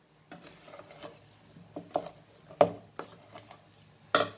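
Wooden spatula stirring thick cookie dough in a stainless steel bowl: soft scrapes and irregular knocks of wood against the metal, the loudest near the middle and again near the end.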